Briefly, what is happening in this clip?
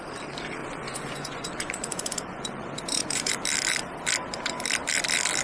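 Shimano Exage spinning reel clicking while a hooked barbel is played on a bent rod.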